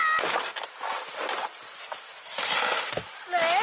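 Wooden beehive boxes knocking as they are handled, with two sharp wooden knocks, one about one and a half seconds in and one about a second later.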